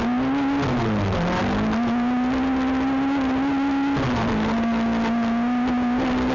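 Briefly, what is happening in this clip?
Race-prepared VW Golf GTI engine heard from inside the cabin, driven hard up and down the rev range. Its pitch climbs.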